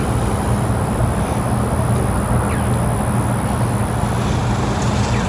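Steady outdoor ambience: a continuous high-pitched insect drone, with a few faint short chirps every few seconds.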